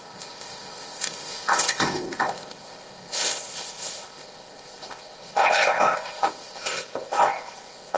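Concrete blocks and a steel beam being shifted by hand, giving a series of clanks, clinks and knocks of block and metal against each other, the loudest cluster about five to six seconds in. A faint steady high-pitched insect chirr runs underneath.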